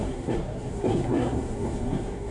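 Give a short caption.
Inside a JR 205 series 5000-subseries electric commuter train running along the line.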